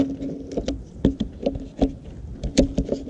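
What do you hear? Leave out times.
Hands working the plastic line spool and cap of a Greenworks 40V string trimmer head to feed out more trimmer line. The sound is an irregular run of clicks, rattles and scrapes over rubbing handling noise.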